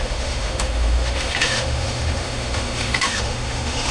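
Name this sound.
robot motors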